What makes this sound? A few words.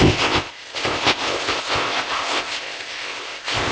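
sleeping bag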